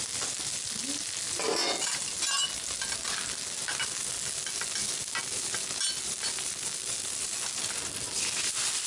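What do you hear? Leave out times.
Wagyu sirloin steak and garlic slices sizzling on a steel teppanyaki griddle.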